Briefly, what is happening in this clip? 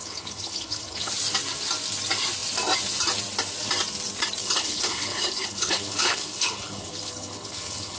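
Garlic and ginger sizzling in hot oil in a wok, stirred with a metal spatula whose scrapes and taps on the pan make sharp clicks.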